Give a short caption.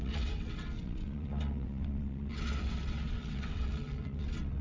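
Takeuchi TB125 mini excavator's diesel engine running steadily under load.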